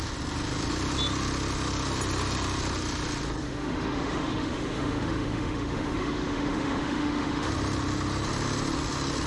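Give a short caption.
Motorcycle engine running steadily while riding, under a constant rushing noise with no revving.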